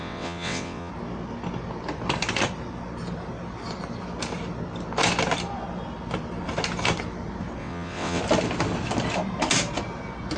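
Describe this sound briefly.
Plastic clicks and knocks of HP toner cartridges being handled and taken out of the printer's cartridge drawer. The sounds are scattered irregularly.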